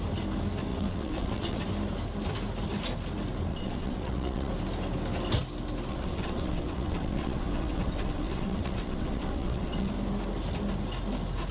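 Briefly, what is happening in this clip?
MTZ-80 tractor's four-cylinder diesel engine running steadily under load, heard from inside the cab while it pulls two wheat trailers, with the cab and its levers rattling and clattering over the bumpy track.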